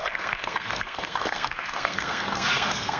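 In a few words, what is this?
applause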